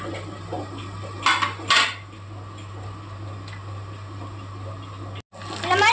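Two short clatters of a cooking utensil against a frying pan, about one and a half and two seconds in, over a steady low hum.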